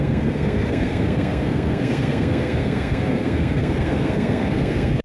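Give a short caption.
A boat underway: water rushing and churning in its wake, wind buffeting the microphone, and a low steady rumble from the vessel underneath.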